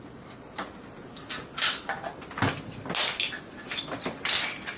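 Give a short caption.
Close handling noises of small objects.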